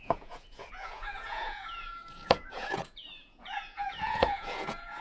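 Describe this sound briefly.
A kitchen knife cuts through raw beef fat and taps repeatedly against a wooden cutting board. Farmyard fowl call in the background, including a rooster crowing.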